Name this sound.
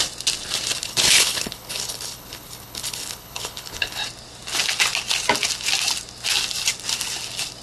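plastic wrap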